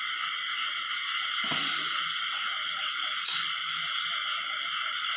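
Steady background hiss with a single sharp click about three seconds in, and a brief cut-out in the sound near the end.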